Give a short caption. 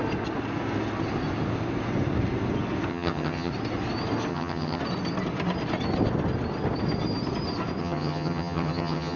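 Caterpillar 953C track loader working: its diesel engine running steadily under load, with the clanking and intermittent high squeal of its steel tracks as it pushes dirt and rock with the bucket.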